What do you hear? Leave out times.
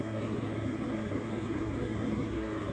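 DGS-440 dynamic track stabilizer rail machine running.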